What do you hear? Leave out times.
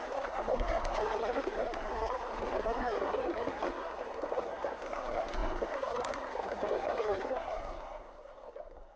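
Water lapping and washing softly against rocks at a shoreline, a steady gentle wash with a low rumble underneath.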